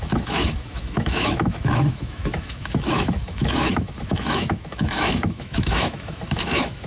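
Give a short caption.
Cleaver slicing a red bell pepper into strips on a wooden cutting board.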